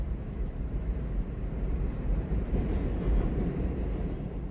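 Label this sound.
subway train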